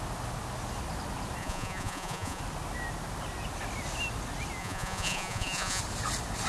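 A dog running through long grass: quick paw-falls and rustling of the grass grow loud over the last few seconds as it comes close. Before that there is only a steady low background hiss with a few faint high chirps.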